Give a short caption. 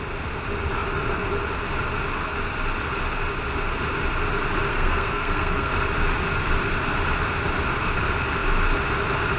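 Motorcycle riding steadily along a dirt road: engine running with wind and tyre noise, heard from a camera mounted on the rider's helmet.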